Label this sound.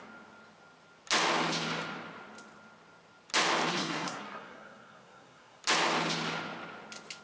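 rifle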